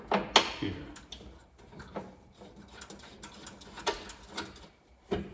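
Irregular clicks and knocks of metal hardware and the table panel being handled against a Jeep Wrangler's steel tailgate as a bolt is set into a threaded hole, the sharpest knock near the start.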